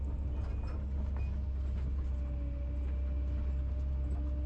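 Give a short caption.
Kobelco SK210 excavator's diesel engine and hydraulics running under load, a steady low drone with a whine that steps up and down in pitch as the controls are worked.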